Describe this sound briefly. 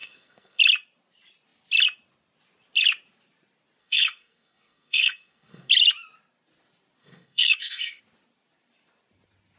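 Budgerigar calling.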